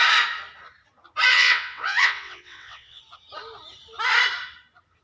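Red-and-green macaws giving loud, harsh squawks, five in a row about a second apart.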